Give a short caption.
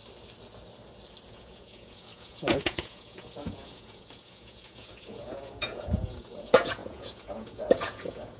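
Butter faintly sizzling as it melts in a hot skillet, a steady low hiss. A few short knocks and clicks cut in.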